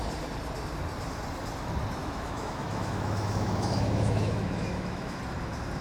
Fußgängerüberweg, Verkehr, Musik, Straßenbahn, Menschen, Urban